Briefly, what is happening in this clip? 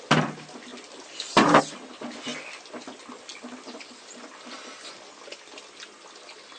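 Water splashing and trickling, broken by a few sharp knocks.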